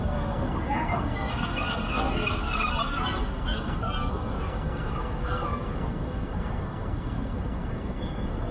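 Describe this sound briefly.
Outdoor city-square ambience: a steady rumble of traffic with passers-by talking.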